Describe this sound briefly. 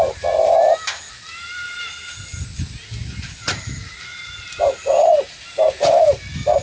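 Spotted doves cooing.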